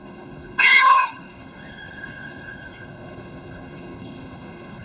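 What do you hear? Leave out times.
Indian peafowl calling.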